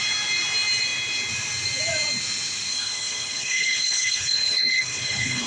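Small DC electric fan running at full speed: a steady high-pitched whine of several tones over a rush of air.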